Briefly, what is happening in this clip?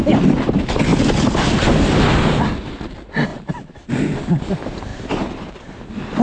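Dog sled moving over snow, with a steady hiss and wind on the microphone, and a few short calls rising and falling in pitch.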